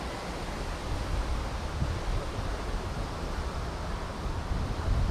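Outdoor ambience: a steady broad rush with wind buffeting the microphone, the low rumble growing stronger about five seconds in.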